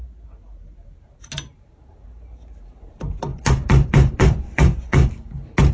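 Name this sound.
hammer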